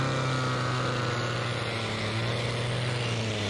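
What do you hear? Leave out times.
Small gas engine of a Craftsman handheld pole tool revving up and easing back toward idle again and again as the throttle is worked.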